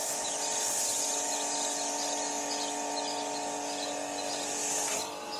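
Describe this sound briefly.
Kärcher 140-bar electric pressure washer running steadily with a pump hum while its snow foam lance sprays onto the car, a hissing spray that swells and fades.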